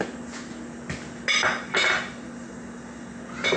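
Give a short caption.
Kitchen items being handled and set down on a counter: a few small clicks.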